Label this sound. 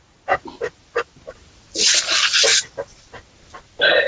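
pencil on paper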